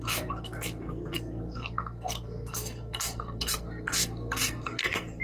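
Small pump spray bottle of ink stain being spritzed over paper again and again, a dozen or so short sprays at about two a second.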